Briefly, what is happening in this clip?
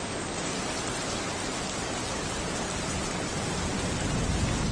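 Heavy rain falling with a steady hiss.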